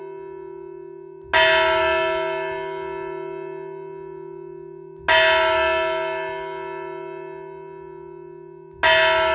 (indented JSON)
{
  "title": "Rue de l'Église, Rumegies, France - Rumegies (Nord) - église",
  "date": "2021-04-29 10:30:00",
  "description": "Rumegies (Nord)\néglise - tintement automatisé",
  "latitude": "50.49",
  "longitude": "3.35",
  "altitude": "29",
  "timezone": "Europe/Paris"
}